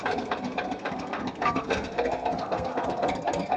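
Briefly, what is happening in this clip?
Vehicle engine running steadily with a fast, even chugging beat while the vehicle moves slowly, swelling a little in loudness a few times.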